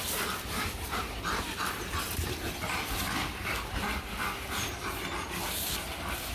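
Rottweiler panting in quick, even breaths while mounting during a breeding, with one sharp knock about two seconds in.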